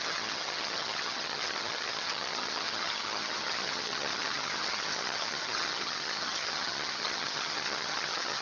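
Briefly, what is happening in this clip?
Steady, even rain-like hiss with no changes or distinct events.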